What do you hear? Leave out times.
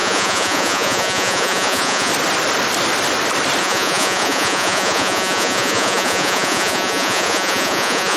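Forest stream rushing over rocks close by, a loud, steady wash of water.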